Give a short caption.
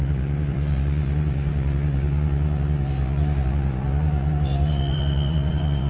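Steady low drone of a moored ship's engine running at an even speed, with a few short high chirps now and then.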